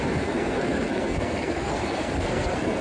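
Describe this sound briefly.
Shallow seawater washing and lapping over sand at the water's edge, a steady rush of small waves.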